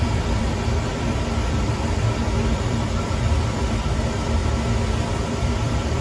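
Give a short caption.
Slant/Fin oil-fired boiler running: the oil burner's steady, loud low rumble, with a faint even hum of tones over it.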